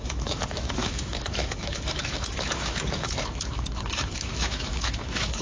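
Golden snub-nosed monkey eating a peeled ugly tangerine: irregular sharp clicks of chewing and of its fingers pulling at the fruit, several a second.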